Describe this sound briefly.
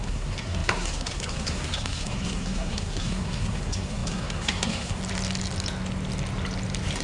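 Battered vegetable pieces deep-frying in hot oil in a stainless steel pan: a steady sizzle, with a metal spoon clicking against the pan a few times as the pieces are stirred.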